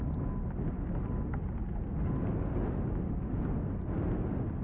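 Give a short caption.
Snowstorm wind buffeting the microphone of a camera on a moving bicycle: a loud, steady rumble.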